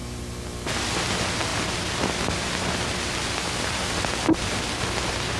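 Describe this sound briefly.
Surface noise of an old film soundtrack over the countdown leader: steady hiss with a low hum.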